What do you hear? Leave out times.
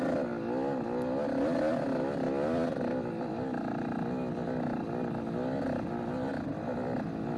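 Trail motorcycle (dirt bike) engine being ridden, its pitch wavering up and down continually as the throttle is opened and closed.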